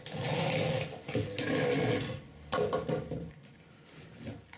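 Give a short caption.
Screws, metal brackets and caster wheels clicking and knocking against wood as a small wooden caster base is put together.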